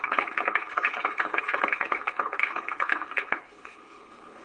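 Scattered applause from a small crowd: many irregular hand claps that die out about three and a half seconds in.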